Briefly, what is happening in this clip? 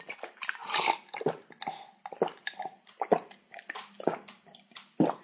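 Close-up wet eating sounds of someone having hot seaweed soup with rice: a string of sharp slurps and wet mouth smacks at irregular intervals, with lighter clicks in between.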